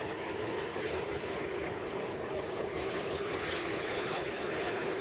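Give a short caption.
Pullman Standard R46 New York subway train pulling out of the station: a whine that rises in pitch as it gathers speed over a steady rumble, with a few sharp clicks from the wheels.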